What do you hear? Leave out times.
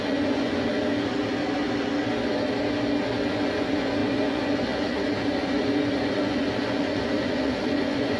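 CNC lathe running idle with a steady hum of several tones, one low and strong and a fainter higher one, while the tool is set between the chuck jaws.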